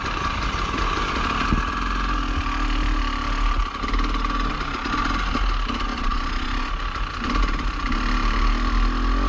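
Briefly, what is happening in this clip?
Dirt bike engine ridden on rough single track, its pitch rising and falling as the throttle is worked, over a steady high whine.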